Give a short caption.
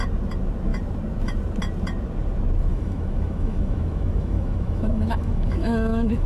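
Inside a moving car: a steady low engine and road rumble, with scattered light knocks and rattles.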